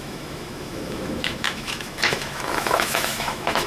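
A page of a paper catalogue being turned by hand: paper rustling and crinkling with several sharp flicks, starting about one and a half seconds in.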